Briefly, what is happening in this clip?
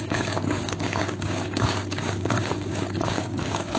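Irregular soft crackling and clicking of flour, eggs, oil and melted margarine being mixed into baklava dough in a plastic bowl, over a low steady hum.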